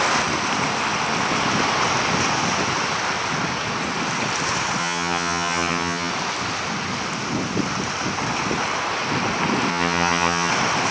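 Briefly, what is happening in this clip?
Sea surf washing in over rocks and onto sand.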